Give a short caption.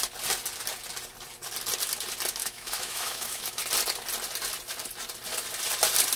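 Thin clear plastic bag crinkling and rustling in irregular bursts as it is handled with a cap inside.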